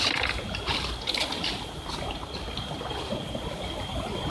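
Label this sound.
footsteps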